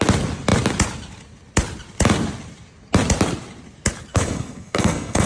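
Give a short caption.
A big-bore 36-shot, 500-gram consumer firework cake firing shell after shell.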